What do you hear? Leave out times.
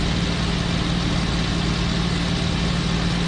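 A P-51 Mustang's Packard Merlin V-12 engine running at steady cruise power, heard from inside the rear cockpit as a constant low drone.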